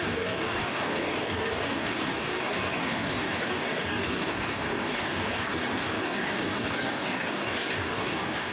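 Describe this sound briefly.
Loaded freight train's boxcars rolling past at close range: a steady rumble of steel wheels on rail with clickety-clack over the joints.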